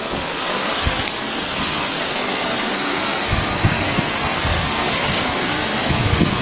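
Water spilling down a stone retaining wall, a steady rushing hiss, with low buffets of wind on the microphone now and then.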